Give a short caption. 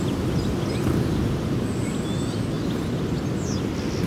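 A flock of birds at a feeding frenzy, chirping in many short, scattered calls over a steady low rumble. Sharp clicks and knocks come now and then.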